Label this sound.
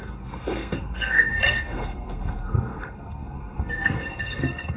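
cutlery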